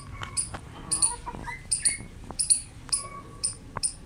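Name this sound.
chirping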